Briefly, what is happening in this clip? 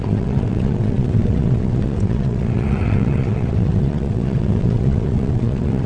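Steady low road and engine rumble of a moving vehicle heard from inside the cabin.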